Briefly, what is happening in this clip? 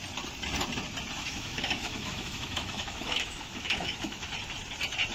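Small three-wheeler and mini-truck engines running as they drive slowly past through a muddy, potholed road.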